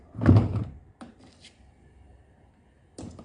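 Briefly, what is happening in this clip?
Sharp plastic clicks and knocks from handling an Indesit condenser dryer's drain pump and pulling off its wire connectors.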